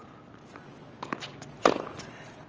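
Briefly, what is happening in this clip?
Tennis ball struck by a racket in a groundstroke drill.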